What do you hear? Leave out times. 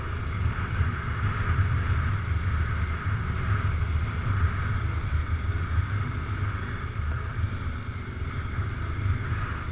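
Adventure motorcycle engine running steadily while riding a sandy dirt track, with wind noise on the microphone.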